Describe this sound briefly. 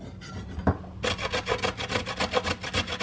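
A chef's knife cutting through a carrot onto a wooden chopping board, a few single knocks.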